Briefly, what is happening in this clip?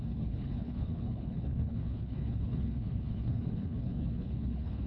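Tokaido Shinkansen train running at speed, heard from inside the passenger car: a loud, steady low rumble with a faint high whine over it.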